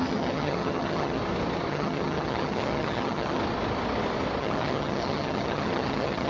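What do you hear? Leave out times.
Steady, loud street traffic noise.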